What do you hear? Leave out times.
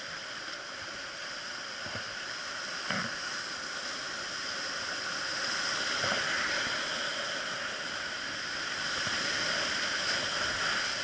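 River rapids rushing around a kayak's hull as it runs whitewater.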